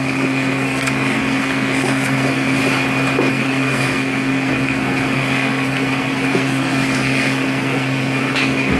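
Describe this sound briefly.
Steady machine hum with a thin high whine over it.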